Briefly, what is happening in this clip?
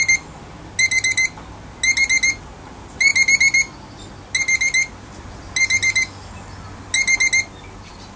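Rainbow lorikeet calling over and over.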